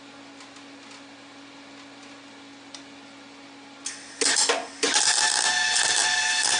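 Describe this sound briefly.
Welding arc on an exhaust pipe.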